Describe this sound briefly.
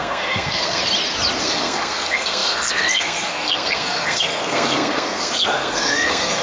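A flock of small birds chirping: many short, high chirps overlapping, with a few rising whistled notes.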